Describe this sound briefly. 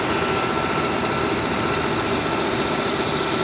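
Steady hum of distant engines, with a faint constant high tone running through it.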